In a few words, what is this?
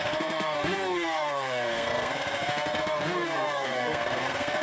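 motorcycle engine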